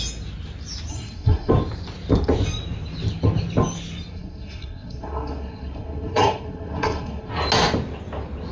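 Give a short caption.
Metal motor stator and bench vise knocking and clanking as the stator is set in the jaws and the vise handle is worked: a string of light knocks and clicks.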